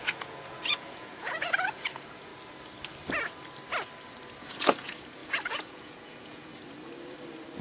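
Short, irregular splashes and trickling water from a hooked catfish stirring in a landing net held at the water's surface against a kayak's hull.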